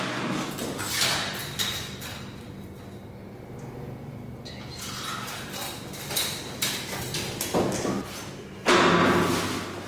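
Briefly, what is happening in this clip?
A metal bed frame dragged scraping across the floor.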